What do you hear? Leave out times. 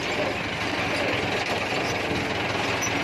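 Massey Ferguson 375 tractor's diesel engine running steadily, heard from the driver's seat close to the exhaust stack.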